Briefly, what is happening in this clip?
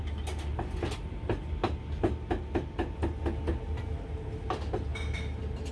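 Cleaver chopping braised beef brisket on a thick wooden chopping block.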